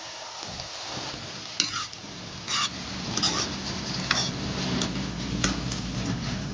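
A steel ladle scraping and clinking against a metal kadhai, about six strokes, as spinach and potatoes are stirred over a steady sizzle. A steel lid is set on the pan near the end.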